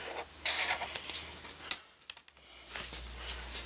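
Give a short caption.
A drawing tool scratching and rubbing on paper in short, irregular strokes, with pauses between bursts of drawing.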